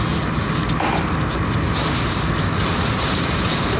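Butter, corn syrup and sugar candy mixture bubbling and sizzling in a small saucepan on a gas burner, a fine crackle that grows louder about halfway through. A single sharp click about a second in.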